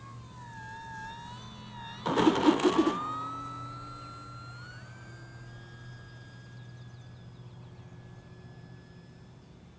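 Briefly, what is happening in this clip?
Electric motor and propeller of an FMS 1500mm Cessna 182 RC model plane in flight: a steady whine that sags lower.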